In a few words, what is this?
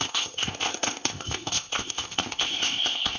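spoon and cup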